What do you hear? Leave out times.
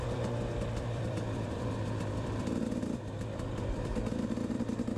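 KTM 300 XC-W two-stroke dirt bike engine running under way on a dirt trail.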